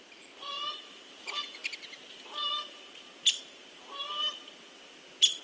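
Geese honking, about five separate calls. Two sharp clicks, about three and a half and five and a half seconds in, are the loudest sounds, over a faint steady high tone.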